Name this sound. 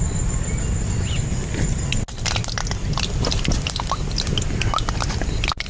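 frying oil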